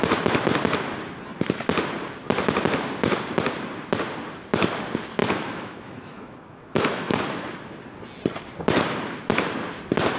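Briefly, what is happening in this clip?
Professional aerial fireworks going off in quick succession.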